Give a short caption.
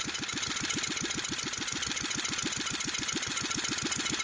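Tecumseh H30 3 hp single-cylinder engine running straight-piped, with no muffler on its short exhaust elbow, in a fast, even train of exhaust pops. It is missing now and then; the owner puts this down to heavy blow-by since the engine seized from running low on oil.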